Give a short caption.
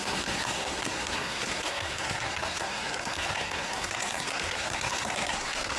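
HO scale model train running on KATO Unitrack, its wheels clicking rapidly over the rail joints above a steady running rush.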